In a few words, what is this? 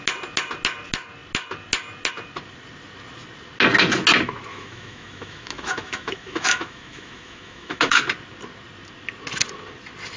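hammer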